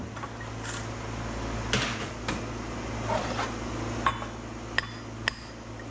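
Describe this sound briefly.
Irregular metallic clanks and knocks of scrap transformer cores and copper coils being handled and struck at a press, over a steady low hum.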